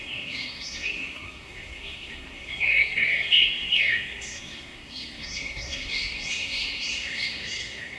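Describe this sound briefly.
Small birds chirping and twittering in quick clusters of short calls.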